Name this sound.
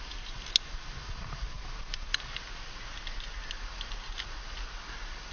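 climbing gear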